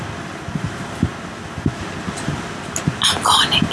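A woman whispering close to the microphone near the end, preceded by a few soft low thumps.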